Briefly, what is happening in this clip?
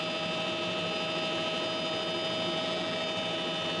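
Helicopter in flight heard from inside the cabin.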